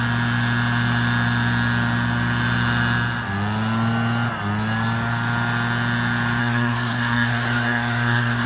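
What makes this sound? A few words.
leaf blower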